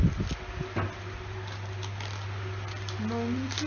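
Gift wrapping paper crinkling and tearing as a present is unwrapped, with a few heavy low thumps at the start and short crackles scattered through. A steady low hum runs underneath.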